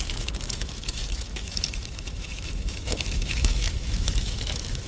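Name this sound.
grass stalks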